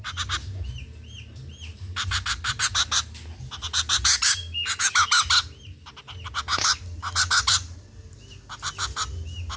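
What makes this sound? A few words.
woodpecker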